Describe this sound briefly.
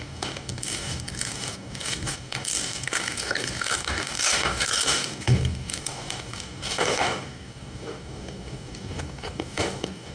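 Foam-bead slime (floam) being squeezed and pulled out of plastic tubs and dropped into a plastic basin: irregular bursts of crackling and sticky tearing as the foam balls and slime are handled, with short quiet gaps between.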